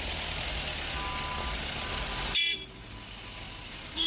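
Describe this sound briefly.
Vehicle horns tooting.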